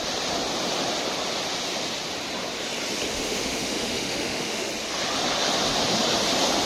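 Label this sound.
ocean waves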